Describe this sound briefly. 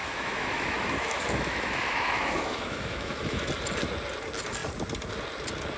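Scooter riding along, with wind buffeting the microphone and rattling and knocking over the road surface.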